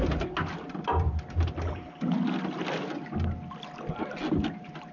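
Hooked shark splashing and thrashing at the water's surface beside a boat's hull, with scattered knocks and a single loud thump about four and a half seconds in.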